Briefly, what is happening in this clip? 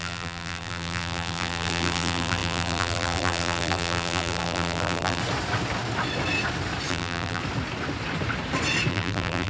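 A Baldwin 2-8-0 steam locomotive and its steel coaches passing close, with steam hissing and steel wheels clattering over the rail joints.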